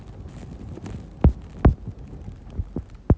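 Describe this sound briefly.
Pickup truck with a V-plow pushing snow, its engine a low rumble under a series of sharp knocks.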